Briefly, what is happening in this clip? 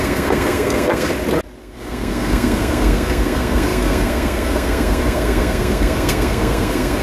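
Steady low hum of running machinery, with scattered light knocks as a plastic jug scoops paint from the tank.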